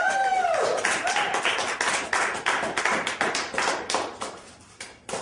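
Audience applause, dense irregular hand claps, with a whooping cheer at the very start. The clapping thins and dies down about four to five seconds in, then picks up again near the end.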